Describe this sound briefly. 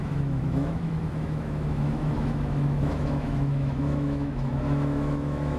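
Porsche 944 Spec race car's four-cylinder engine heard from inside the cockpit, running hard at racing speed.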